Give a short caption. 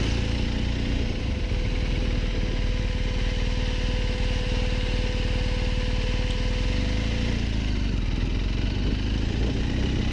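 BMW R 1250 GS Adventure's boxer-twin engine running as the bike is ridden slowly.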